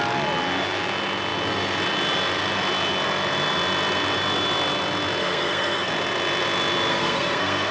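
Many small pit bike engines running together in a steady, dense drone, with a single sharp click near the end.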